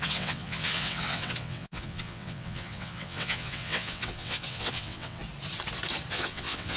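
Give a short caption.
Irregular clacks, taps and rustles of bamboo poles and slats being handled and lashed onto a bamboo frame, over a faint steady high tone.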